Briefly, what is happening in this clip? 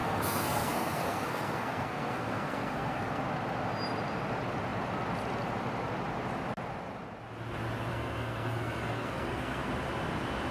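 City street traffic noise: a steady wash of road noise from passing vehicles.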